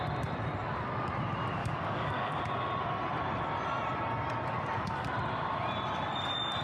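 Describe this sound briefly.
Din of a busy indoor volleyball hall: many voices of players and spectators from several courts, short sneaker squeaks on the sport court, and sharp smacks of the volleyball.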